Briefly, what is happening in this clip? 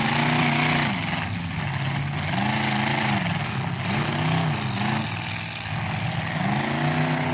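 Engines of several demolition derby cars revving up and down over and over, overlapping one another as the cars drive and ram in the mud.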